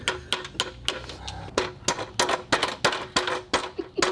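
Hammer striking the steel frame of a mechanic's creeper in quick, irregular taps, about four a second, each leaving a short metallic ring. A bolt is being driven through a mounting hole that is a little out of square.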